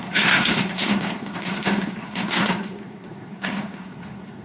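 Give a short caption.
Foil booster-pack wrapper crinkling and crackling in the hands.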